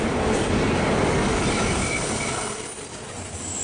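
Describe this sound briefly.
Double-stack intermodal well cars of a freight train rolling past close by, with a steady rolling clatter of wheels on rail and high-pitched wheel squeal that comes and goes.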